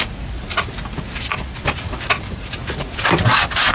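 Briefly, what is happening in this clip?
Scattered light clicks and taps as an electric crepe pan and the thin pancakes are handled.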